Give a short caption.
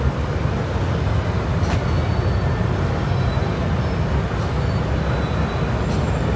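Steady low rumble of city road traffic.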